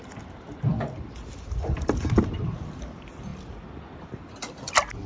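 Low rumble of water moving around a small boat, with a few light clicks and taps and one sharper click about five seconds in.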